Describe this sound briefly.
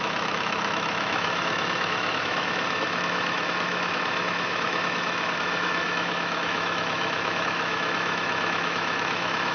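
Old Valmet 872K forwarder's diesel engine running steadily while its hydraulic crane loads sawmill slabs. A whine steps up and down in pitch several times as the crane works.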